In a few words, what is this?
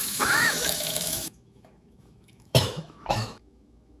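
faucet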